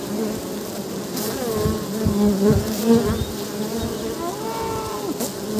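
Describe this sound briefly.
Many honeybees buzzing at their hives in a steady hum. Several times single bees fly close past and the buzz swells, its pitch bending as each one goes by.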